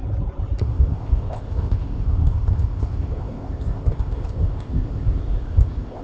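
Computer keyboard and mouse clicking: scattered short, sharp clicks over a steady low rumble of background noise.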